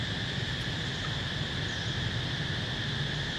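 Steady insect chorus in the forest: a continuous high drone in two pitches, unbroken and even.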